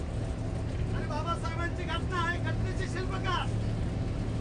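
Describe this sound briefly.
Bus engine and road noise drone steadily inside the passenger cabin of a moving bus, with a man's loud voice declaiming in bursts over it.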